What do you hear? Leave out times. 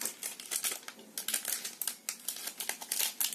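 Thin plastic packaging bags crinkling and crackling in irregular bursts as they are handled and opened and a phone case is slid out.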